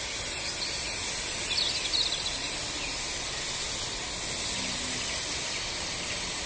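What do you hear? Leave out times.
Countryside ambience: an even, steady hiss with a few faint bird chirps.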